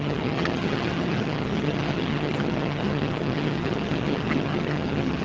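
Steady outdoor seaside rumble of wind and water, with a faint steady hum that grows a little stronger about two seconds in.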